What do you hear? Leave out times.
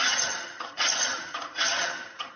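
A file rasping across the steel teeth of a handsaw plate, sharpening each tooth by filing away the flat left on its tip.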